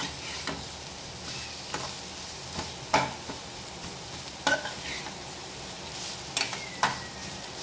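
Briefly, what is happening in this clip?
Food sizzling in hot oil in a pan while it is stirred.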